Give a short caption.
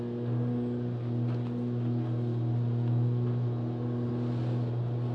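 A garden power tool's motor running steadily, a constant droning hum, with faint rustling of carpet being unrolled and smoothed.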